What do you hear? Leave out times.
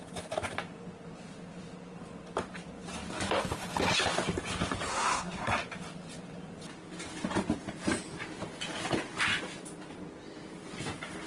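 Cardboard box being pawed and bumped by cats: scattered knocks, taps and scraping rustles.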